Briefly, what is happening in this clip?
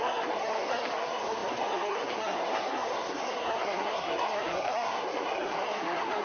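New York City subway D train pulling into an underground station, its cars passing close by: a steady, loud rush of steel wheels on rail.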